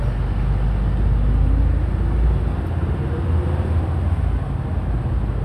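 Steady low rumble of outdoor background noise, with a faint tone rising in pitch about two seconds in.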